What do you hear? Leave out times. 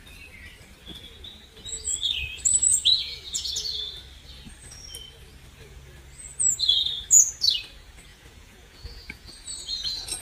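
Birds chirping and calling in repeated bursts of quick, high notes.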